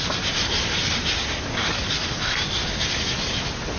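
Paintbrush scrubbing opaque watercolor paint across watercolor paper: a quick run of soft rubbing strokes, several a second.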